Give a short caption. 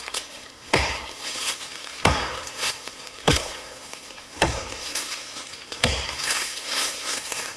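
Axe chopping into a standing tree trunk.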